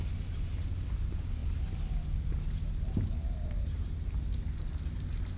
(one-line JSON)
{"title": "鹽埕區新化里, Kaoshiung City - Walk", "date": "2014-05-14 06:31:00", "description": "Birds singing, Morning pier, Sound distant fishing, People walking in the morning", "latitude": "22.62", "longitude": "120.28", "altitude": "4", "timezone": "Asia/Taipei"}